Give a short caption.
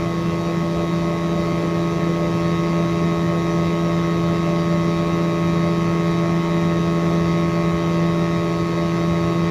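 Steady electrical hum with several fixed tones, and a few faint clicks.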